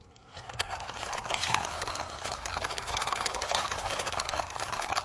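Toy radio-controlled monster truck running over loose gravel: its small electric motor and plastic gears whirring, with the tyres crunching and clicking over the stones. The sound picks up about half a second in.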